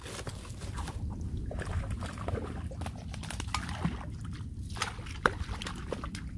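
Hooked crucian carp splashing at the water's surface as it is played in on a long pole rod, mixed with irregular rustling and crackling of dry reeds and clothing.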